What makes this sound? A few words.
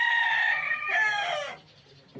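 chicken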